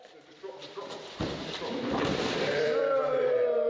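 A heavy strongman carry stone dropped onto a concrete floor about one and a half seconds in, a deep thud followed by a second knock, then a man's long shout with a slowly falling pitch.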